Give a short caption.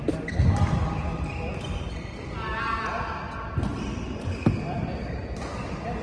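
Badminton rackets striking shuttlecocks in a large echoing sports hall.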